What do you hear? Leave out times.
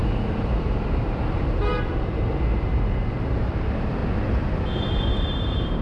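City street traffic heard from a camera mounted on the outside of a moving car: a steady low rumble of engines and tyres.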